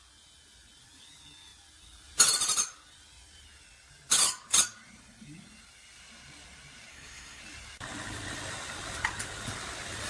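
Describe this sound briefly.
Sharp metallic clinks of valve parts knocked against an aluminium engine cylinder head during reassembly: one clink.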